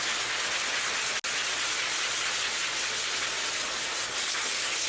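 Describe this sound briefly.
High-velocity dog dryer blowing through its hose: a loud, steady rush of air as the nozzle is worked close against a damp dog coat.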